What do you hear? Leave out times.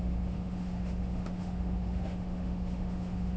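A motor humming steadily at one constant pitch, with a low rumble beneath it.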